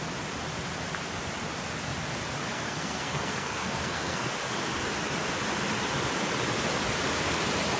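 Small waterfall and stream rushing, a steady hiss that grows gradually louder.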